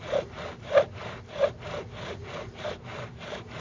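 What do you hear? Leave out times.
Bow drill in use.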